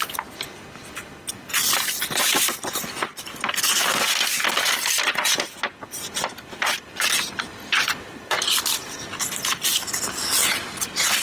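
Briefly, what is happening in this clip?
Plastic packaging and paper sheets crinkling and rustling as they are handled, in irregular bursts.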